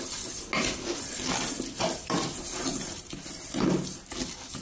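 Wooden spoon stirring chopped coral tooth fungus and dry panko crumbs in a stainless steel bowl. The crumbly mix scrapes along, and the spoon knocks sharply against the metal side several times at irregular intervals.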